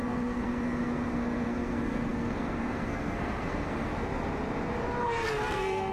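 Motorcycle engine running at a steady pace under a rush of wind noise, its note sinking slowly, then rising and dropping to a new pitch near the end.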